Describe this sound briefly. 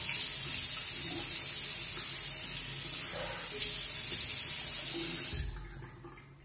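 Bathroom tap running into the sink while the face is rinsed of shaving cream between razor passes. The water sound swells and drops in three louder spells.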